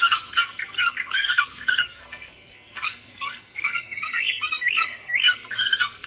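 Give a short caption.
Small birds chirping in quick runs of high, sharp notes.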